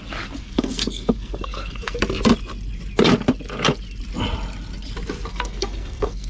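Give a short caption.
Small electric pressure cooker being handled and set up: scattered clicks and knocks of its plastic and metal parts being moved and fitted.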